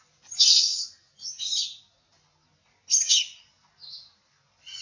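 Baby long-tailed macaque crying in short, shrill screeches, four cries about a second apart, the last one faint.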